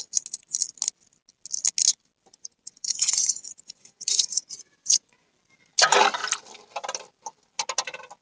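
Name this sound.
eggshell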